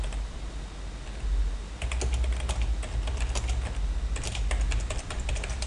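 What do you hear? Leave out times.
Computer keyboard being typed on.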